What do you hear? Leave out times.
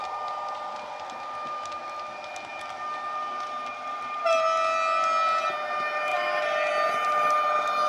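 Model railway sound decoder playing the electric whine of an ÖBB Taurus locomotive: a steady, pitched drone that holds one note with its overtones.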